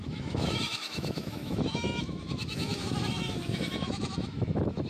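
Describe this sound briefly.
A large herd of goats and young kids bleating, many wavering calls overlapping at once.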